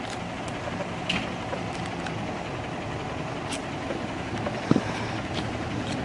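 Fire engine's diesel engine running as the truck rolls slowly closer, growing gradually louder. A couple of short sharp knocks, the loudest about four and a half seconds in.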